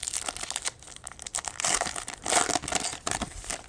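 Foil wrapper of a Bowman baseball card pack crinkling and tearing as it is opened, with two louder rips about two and two and a half seconds in.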